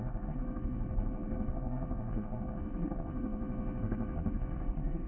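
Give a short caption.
Kubota M6040 tractor's diesel engine working under load as it pulls a rotary tiller through a muddy rice paddy, its pitch dipping and recovering as the load changes.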